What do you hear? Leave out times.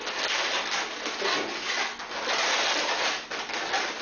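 Latex modelling balloons squeaking and rubbing against each other as they are twisted and joined by hand, in irregular surges.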